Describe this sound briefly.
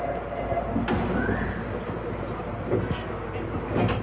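Steady hum and murmur of an underground station platform heard from the cab of a stationary Meitetsu 6500 series electric train.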